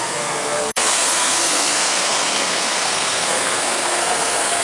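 A steady, even rushing hiss. It drops out for a moment about a second in, then comes back a little louder.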